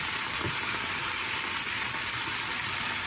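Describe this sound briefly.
Pea shoots sizzling as they stir-fry in hot rendered bacon fat in a frying pan, a steady hiss.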